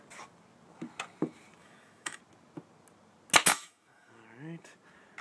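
Light scattered clicks and taps from a small wooden box being handled and fitted together, with one sharper knock of wood about three and a half seconds in.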